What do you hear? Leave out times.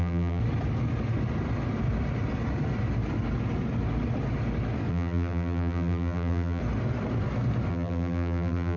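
Diesel engine of an Ashok Leyland truck running steadily as the truck is driven, heard loud from inside the cab.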